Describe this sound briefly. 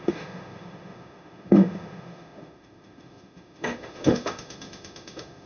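A spoon clinking and scraping against a metal mixing bowl as grated potato and egg are stirred.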